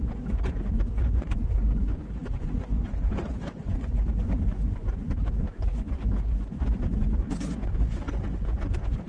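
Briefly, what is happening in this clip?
LiuGong excavator's diesel engine and hydraulics running under load, heard from inside the cab as a steady low rumble. Occasional knocks and cracks come through as the arm works the brush and pine.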